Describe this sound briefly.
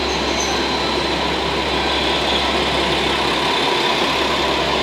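JR West 115 series three-car electric train running slowly in over station pointwork: steady train and wheel noise.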